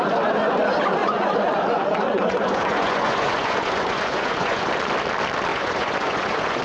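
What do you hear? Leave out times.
Theatre audience applauding, a dense steady clapping that breaks out suddenly.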